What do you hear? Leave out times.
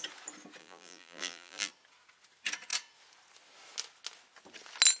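Scattered metallic clinks and knocks of hand tools and loose bolts as a car's rear brake caliper mounting bracket is unbolted and worked free.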